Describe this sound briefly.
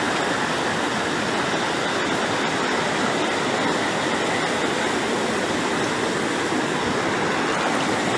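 River rapids and small waterfall rushing over rocks.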